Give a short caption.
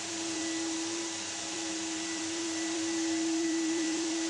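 Walk-behind floor sander running steadily on a wooden parquet floor: a steady motor hum over a broad hiss that swells and eases a little as the machine is pushed along.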